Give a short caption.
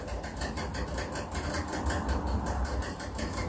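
Rabbit drinking from a cage-mounted water bottle, its tongue working the drinking nozzle in a fast, even run of clicks.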